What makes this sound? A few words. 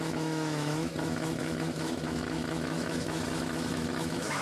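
car engine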